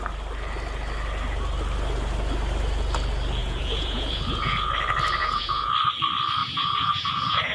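Frogs calling after rain, answering one another: a run of short repeated croaks starting about four and a half seconds in, then a faster pulsed call near the end, over a steady high trill. A low rumble underneath stops about six seconds in.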